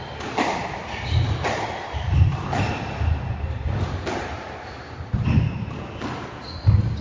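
A squash rally: the ball cracks sharply off the rackets and the walls about once a second. Between the hits come short high squeaks of court shoes on the wooden floor and the dull thuds of the players' footsteps.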